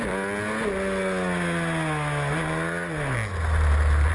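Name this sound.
motorcycle engine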